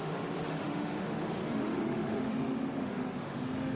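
A pack of NASCAR modified race cars running around the track, several V8 engine notes overlapping in a steady, loud drone.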